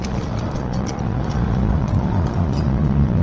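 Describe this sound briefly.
Metal climbing gear clinking and jangling: the steel chains of a rock-climbing anchor and carabiners rattling as they are handled and clipped, many small clicks over a steady low rumble.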